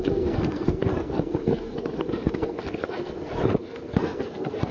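Handling noise from the camera's microphone being rubbed and bumped against clothing: irregular crackles and knocks, one louder knock near the end, over a low background murmur.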